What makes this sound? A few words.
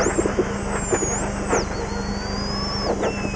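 rally car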